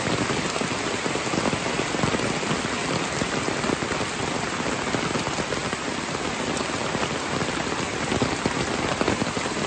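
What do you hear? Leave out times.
Heavy rain falling steadily: a dense, even wash of drops with small swells in strength.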